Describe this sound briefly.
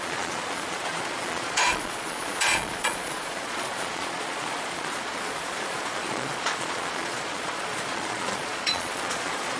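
Steady hiss of rain on the shop roof.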